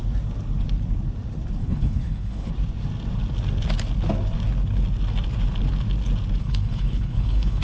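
Gravel bike rolling over a gravel track, heard as a steady low rumble of wind on the action-camera microphone and tyres on loose stones, with scattered sharp clicks and rattles. A short high beep sounds near the end.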